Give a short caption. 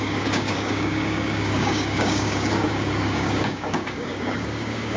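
Backhoe loader's diesel engine running steadily.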